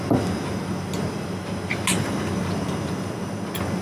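Computer mouse clicks: one sharp click just after the start and a softer one about two seconds in, over a faint steady background hiss.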